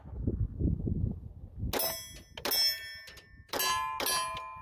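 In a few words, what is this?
pistol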